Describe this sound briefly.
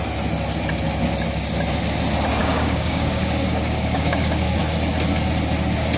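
Tractor engine running steadily under load as it drives a rotary brick-moulding machine, with a few faint knocks at irregular intervals.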